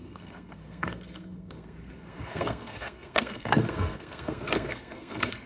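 Light rustling and scattered soft taps and clicks of packaging being handled inside a cardboard box.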